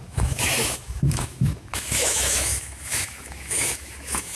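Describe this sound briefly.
Footsteps through wet, long grass: uneven swishes and soft thumps, with rustling.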